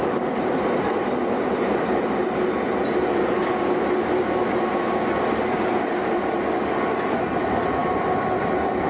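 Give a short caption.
Diesel-electric locomotives 4716 and 4204 running steadily as they haul the train slowly past the platform. A loud, even engine drone with steady tones runs throughout, with faint rumble and clatter from the wheels on the rails.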